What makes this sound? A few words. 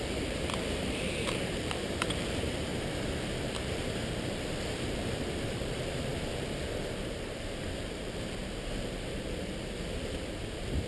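stream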